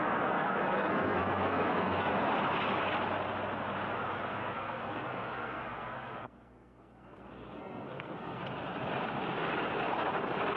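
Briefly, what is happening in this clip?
Surf breaking on a beach.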